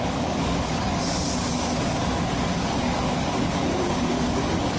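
Steady rumble and hum of the DFW Skylink people-mover train, heard from inside the car, with a short hiss a little over a second in.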